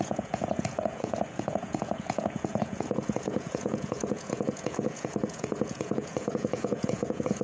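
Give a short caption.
Hand-twirled madhani churning thick cream in a steel bowl.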